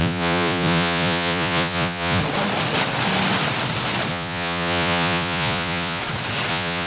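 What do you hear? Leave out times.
Coarse red chili powder (gochugaru) pouring out of a plastic bag in a steady hissing stream, like rain, with the bag rustling.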